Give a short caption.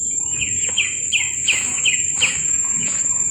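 A steady high-pitched insect drone.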